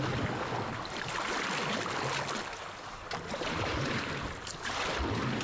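Kayak in fast rapids: rushing, splashing river water, with wind buffeting the microphone and a few brief knocks.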